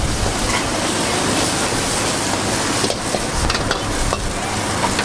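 Egg and seafood sizzling in hot oil in a wok while a metal ladle stirs them, scraping across the pan. The ladle knocks against the wok with several sharp clicks in the second half.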